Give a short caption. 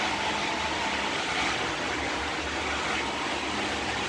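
Electric motor-driven pumping set of a solar drip irrigation system running: a loud, steady, unchanging hum and whir, with no starts or stops.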